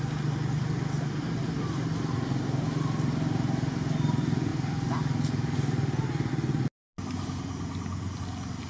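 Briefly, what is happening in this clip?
A steady low rumble throughout.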